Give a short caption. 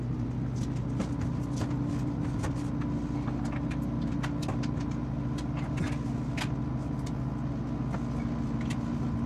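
Steady low mechanical hum, with a few faint clicks and taps scattered through it.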